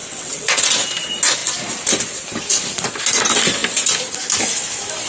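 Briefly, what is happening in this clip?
Irregular clicks, knocks and rustling of hands handling wires and a power connection, with a faint steady high hiss throughout.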